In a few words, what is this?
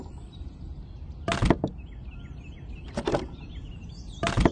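tractor engine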